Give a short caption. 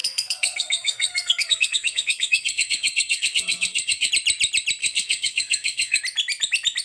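Fighter lovebird giving the long 'ngekek' chatter prized by keepers.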